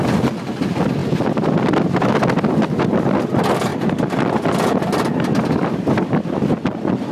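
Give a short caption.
Wooden roller coaster train running fast along its track, rattling and clattering, with heavy wind rushing over the phone's microphone.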